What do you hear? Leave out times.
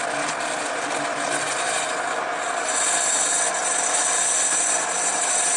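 Drill press running with a quarter-inch brad point bit, boring dowel holes through a wooden frame: a steady motor hum under the rasp of the bit cutting wood.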